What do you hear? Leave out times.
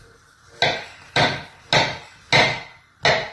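Kitchen knife slicing mushrooms on a wooden cutting board, each cut ending in a sharp knock of the blade on the wood. There are about nine cuts at an uneven pace.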